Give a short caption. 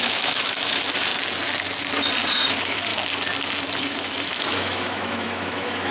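Beaten egg sizzling in a hot oiled rectangular tamagoyaki pan over a gas flame.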